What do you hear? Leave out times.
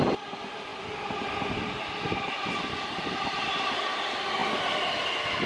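Queensland Rail New Generation Rollingstock electric multiple-unit trains running past, wheels clattering rapidly over the rail joints under a steady high whine.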